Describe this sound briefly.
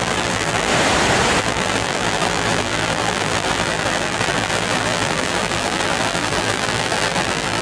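Rinka waterfall, a tall plume of water falling down a rock cliff: a loud, steady rush of water that does not change.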